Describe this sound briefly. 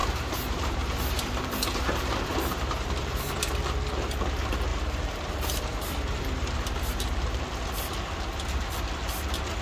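Rain falling steadily, with many small drop ticks, over a constant low rumble.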